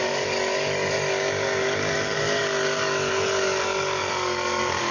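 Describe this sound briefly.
Pulling tractor's engine running hard at high, steady revs.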